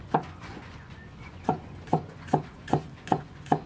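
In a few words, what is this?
cleaver chopping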